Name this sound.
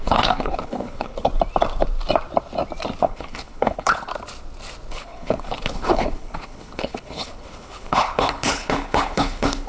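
stones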